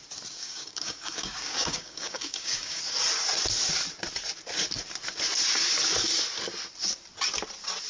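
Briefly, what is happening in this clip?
Cardboard product box being opened and handled by hand.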